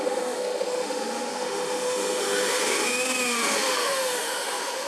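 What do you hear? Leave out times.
Alesya-300 kitchen mixer's electric motor running, now that its lid limit switch is closed.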